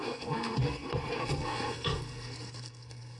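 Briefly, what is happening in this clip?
Wooden spoon stirring boiling sugar syrup in a metal pot, scraping with bubbling underneath. The syrup is nearly at 235°F, the soft-ball stage for bee fondant.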